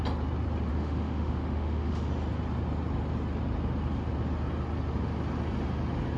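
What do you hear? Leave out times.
A steady low mechanical hum with an even hiss over it, cutting in at once and holding unchanged, like a running fan or ventilation unit.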